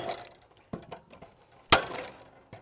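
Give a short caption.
Bolt cutters snipping through the steel wires of a welded-wire fence panel.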